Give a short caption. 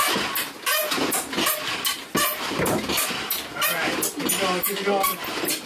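Giant friction fire drill: a cedar fence-post spindle driven back and forth by a pulled cord.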